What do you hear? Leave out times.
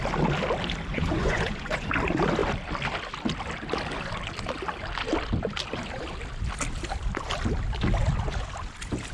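Canoe paddle strokes dipping and splashing in calm water beside the hull.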